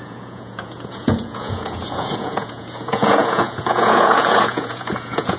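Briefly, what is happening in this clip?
Powdered dishwasher detergent poured from a cardboard box into a dishwasher door's detergent dispenser cup.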